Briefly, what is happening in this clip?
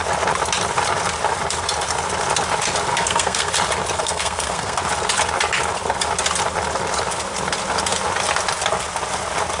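Wood fire in a fireplace crackling: a steady soft hiss and low rumble with frequent sharp pops and snaps at irregular intervals.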